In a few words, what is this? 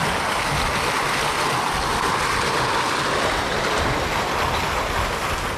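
fountain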